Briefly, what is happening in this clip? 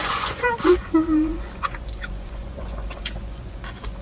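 Close-miked eating of a burger and fries: chewing and mouth clicks.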